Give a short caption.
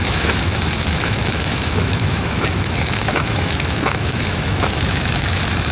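Chicken skewers sizzling over a charcoal shichirin grill, a steady hiss with scattered small crackles and pops as fat drips onto the coals.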